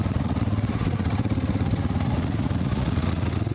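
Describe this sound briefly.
Off-road vehicle engine running steadily while under way.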